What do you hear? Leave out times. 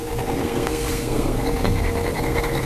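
Derwent Drawing Pencil, a wax-based coloured pencil, shading on the paper of a colouring book: uneven spells of scratchy rubbing strokes with short pauses between them.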